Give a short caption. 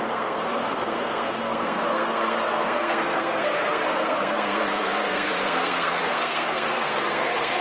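H1 unlimited hydroplane's gas-turbine engine running loud at speed.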